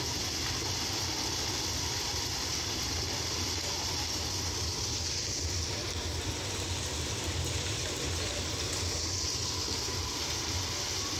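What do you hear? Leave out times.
Track ballast regulator's diesel engine running steadily as its rotary sweeper brush clears leftover ballast stones off the rails: a constant low drone under a broad high hiss, with no distinct knocks or changes.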